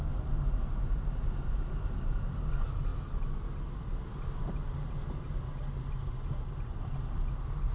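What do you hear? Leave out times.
Car on the move heard from inside the cabin through a dashcam: a steady low rumble of engine and tyre noise on wet road.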